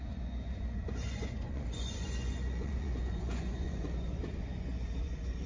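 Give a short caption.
Mainline diesel locomotive passing close by.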